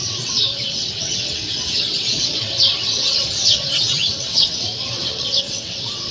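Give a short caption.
Many small birds chirping in a dense, continuous chorus of quick, high chirps, with a few lower calls among them.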